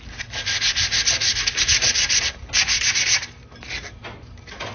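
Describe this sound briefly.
Hand sanding a rusty steel bracket with folded sandpaper.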